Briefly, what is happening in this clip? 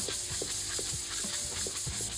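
Sandpaper rubbed by hand over a white IKEA KOMPLEMENT shelf in rapid back-and-forth strokes, a steady scratchy rasp. This is a light sand to key the surface before it is painted.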